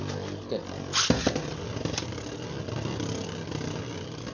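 Beyblade Burst Turbo spinning tops whirring in a plastic Beystadium, a steady hum, with sharp plastic knocks about a second in as the tops strike.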